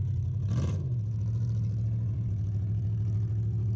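A vehicle engine idling steadily, with a short rev about a second in.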